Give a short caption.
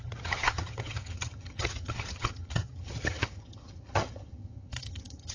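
Wrapping of a 2021-22 Upper Deck SPx hockey card pack being torn open and crinkled by hand, a run of irregular crackles and tearing.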